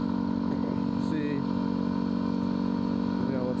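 Yamaha WR250R dual-sport motorcycle's single-cylinder engine running at a steady cruising speed, with no revving or gear changes.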